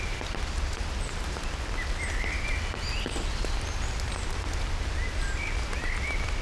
forest edge, mariborski otok - raindrops, umbrella
Kamnica, Slovenia, 27 April 2014, 19:40